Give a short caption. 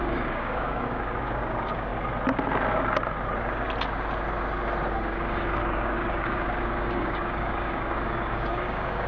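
Scania truck's diesel engine idling steadily, with a few sharp knocks and clicks along the way.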